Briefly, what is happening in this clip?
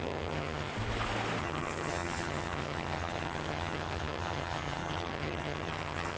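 Shallow river water rushing and babbling over riffles around a canoe as it drifts and is paddled downstream.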